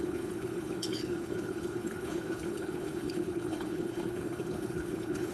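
A steady low kitchen hum, with a light clink of cookware about a second in.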